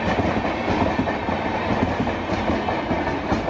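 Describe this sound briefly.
Passenger coaches of a train rolling past close by: steel wheels on the rails make a dense, loud rumble and clatter.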